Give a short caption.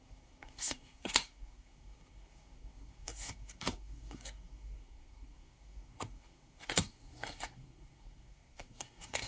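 Paper trading cards being flipped through one at a time: short, light clicks and slides at an uneven pace as each card is pulled from the front of the stack and slipped behind the others.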